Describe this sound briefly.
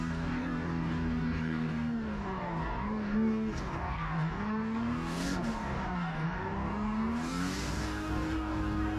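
Drift car engine heard from inside the cabin, held at high revs with the note dipping and climbing again several times as the throttle is worked through the drift. Tyres squeal and skid in bursts over it.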